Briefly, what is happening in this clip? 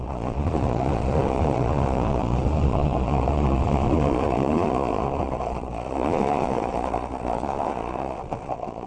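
A snowboard's base and edges sliding and scraping over packed snow, with wind rushing on the microphone, while riding downhill.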